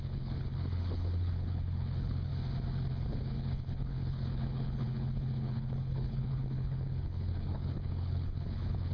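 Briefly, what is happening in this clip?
Jet boat's engine running steadily at speed as a strong, even low drone, with the rush of water and spray along the hull and wind on the microphone.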